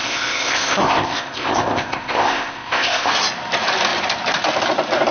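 Rattling, scraping and clanking of metal with many short knocks, as the lowered Saturn is worked up metal loading ramps.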